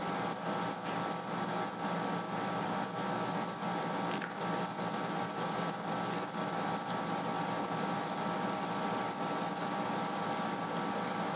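A cricket chirping steadily, short high chirps repeating at an even pace of about five every two seconds, over a faint steady hum.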